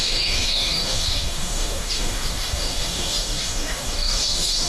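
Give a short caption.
Small birds chirping in quick, busy calls over a steady low background noise.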